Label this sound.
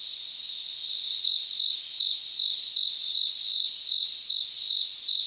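insect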